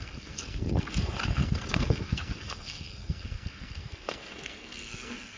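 Yeti SB4.5 mountain bike rolling down a rough dirt trail: irregular thumps and rattles as it runs over bumps, heaviest a second or two in, with wind rumbling on the microphone.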